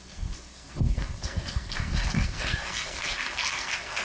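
Microphone being handled at a podium, picked up through the PA: a sharp thump about a second in, then a run of rubbing and knocking noises.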